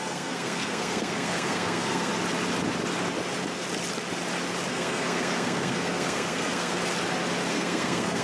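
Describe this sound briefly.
Sightseeing boat under way: a steady engine hum with water rushing along the hull and wind on the microphone.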